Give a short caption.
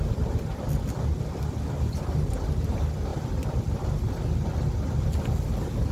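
Wind buffeting the microphone over the steady low rumble of a small fishing boat at sea.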